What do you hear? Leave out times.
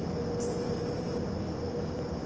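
Steady high-pitched insect trilling from the woods, with scattered short high chirps, over a constant hiss.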